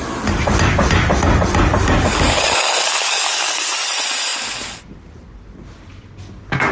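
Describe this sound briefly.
Metal-working noise: the hiss and crackle of arc welding.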